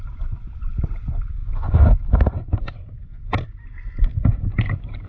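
Water splashing and lapping against the hull of a small paddled wooden outrigger canoe, in irregular splashes over a low rumble.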